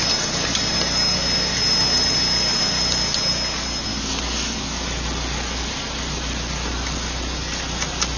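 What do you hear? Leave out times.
VAZ-2114's four-cylinder engine idling steadily, heard from inside the cabin.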